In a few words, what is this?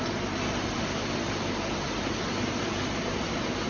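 granulator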